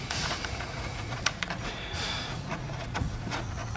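Light, irregular metal clicks and taps of a 10 mm wrench working a nut off a small wire terminal, over a low steady hum.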